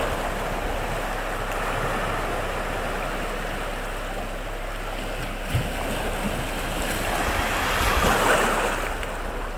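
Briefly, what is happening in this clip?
Sea waves washing onto the shore.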